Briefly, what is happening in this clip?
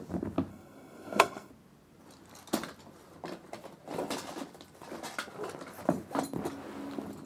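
Hands searching through household things (papers by a printer, fabric storage boxes, bedding): an irregular run of knocks, taps and rustling.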